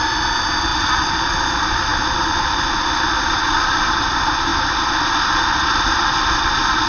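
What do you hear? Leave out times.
Electric Hurricane 500 RC helicopter spooling up from a standstill.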